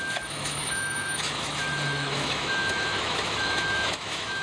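Concrete mixer truck's backup alarm beeping steadily, a short single-pitched beep about once a second. Under it runs the truck's engine and a loud steady rush as concrete slides down the front chute.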